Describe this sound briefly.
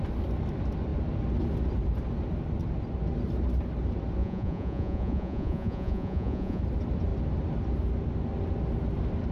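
Mercedes-Benz Actros semi-truck cruising at steady speed, heard from inside the cab: an even low drone of engine and road noise with faint steady hum tones.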